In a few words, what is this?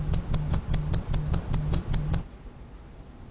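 watch movement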